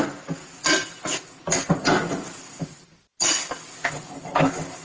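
A cooking utensil knocking and scraping against a frying pan as zucchini are stirred and turned, in irregular strokes with short pauses between them.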